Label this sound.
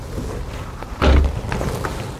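roller blind bracket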